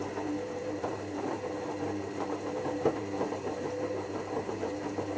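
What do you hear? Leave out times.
Hoover WDYNS654D washer-dryer's drum motor turning the drum during the cotton cycle's first rinse.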